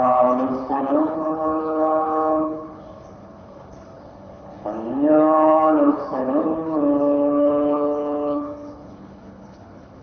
Muharraq, Bahreïn - Appel à la prière 11h36
Muharraq - Jamsheer House - Barhain
Appel à la prière de 11h36
محافظة المحرق, البحرين, 2 June